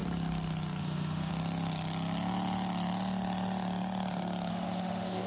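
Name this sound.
garden tractor engine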